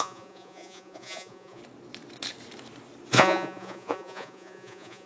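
Steel drill bits knocking against a moulded plastic tool case as they are handled: a few light clicks, then one louder clatter about three seconds in.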